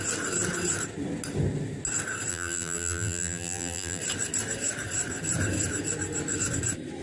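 Glass stirring rod scraping and rubbing quickly around a porcelain dish, with a couple of sharper taps about a second and a half and two seconds in, stopping shortly before the end. This is the borax–rose water phase being mixed into melted beeswax and mineral oil.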